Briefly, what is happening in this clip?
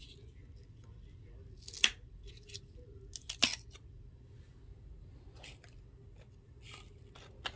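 Scattered small clicks and taps of plastic dip-powder jars and lids being handled and unscrewed on a tabletop, with a few sharper clicks.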